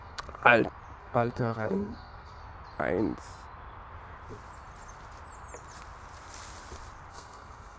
Recorded width a DR-100MKII mounted on tripod. Some hikers went by, I was standing beside the recorder, and a friend walked around nearby. There were also some children playing in the woods. The low noise from the autobahn is always in the background at this otherwise beautiful place. In summer there are a lot of people bathing there, but out of the swimming season, just now and then some hikers come by.